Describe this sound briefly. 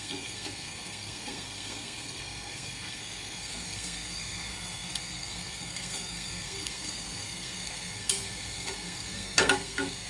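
Hot oil sizzling steadily in a steel wok as flower pitha batter fries on an iron flower-shaped mould.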